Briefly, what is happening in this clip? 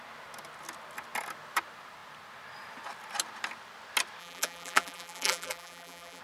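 Scattered metal-on-metal clicks and clinks of a 10 mm wrench working a brake line flare nut tight, coming in small irregular clusters over a faint steady hiss.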